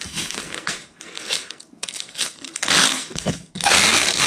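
Clear packing tape pulled off a handheld tape gun and pressed across a cardboard box, in two loud tearing runs about three and four seconds in, after lighter rustling of the box and label.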